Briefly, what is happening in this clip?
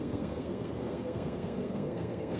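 Steady rumble and clatter of a double monocable (DMC) gondola cabin, heard from inside the cabin as it runs out of the station on its two haul cables.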